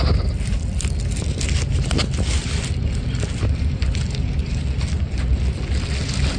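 Low, steady rumbling outdoor background noise with scattered small crackles and clicks, and one sharper click about a second in.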